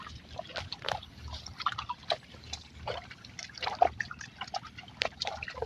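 Wet mud and water being handled by hand: irregular small splashes, drips and squelches as the catch is scooped from a fine-mesh fishing net into a bamboo basket.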